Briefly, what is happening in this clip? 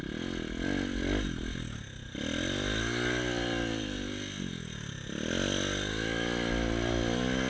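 Xmotos XB33 140cc pit bike's single-cylinder four-stroke engine being ridden hard off-road.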